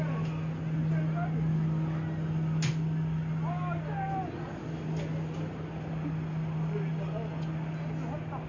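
Steady low machine hum, with distant voices over it and a sharp click about two and a half seconds in.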